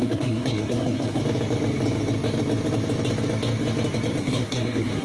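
Yamaha Banshee's two-stroke parallel-twin engine idling steadily, with irregular sharp ticks over the hum.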